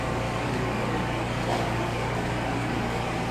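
Steady low hum with an even hiss over it, unchanging throughout: background room noise with no speech.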